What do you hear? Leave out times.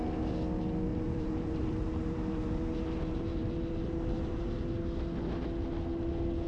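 Suzuki GSX-R1000 sportbike's inline-four engine pulling at highway speed.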